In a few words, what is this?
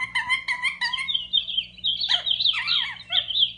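parrot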